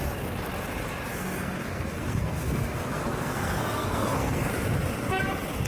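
Road traffic on a city street: a steady hum and rush of passing cars, with one brief pitched beep about five seconds in.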